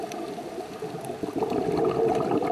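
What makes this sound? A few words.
scuba regulator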